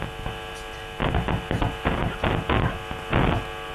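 Steady electrical mains hum, with a run of irregular clicks and crackles from about a second in until shortly before the end.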